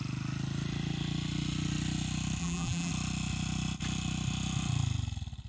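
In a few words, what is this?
motorcycle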